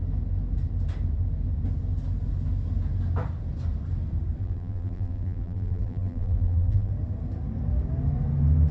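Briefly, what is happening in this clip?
Onboard sound of a Scania L94UB bus under way: the low running note of its nine-litre five-cylinder diesel rises and drops back several times as it pulls along.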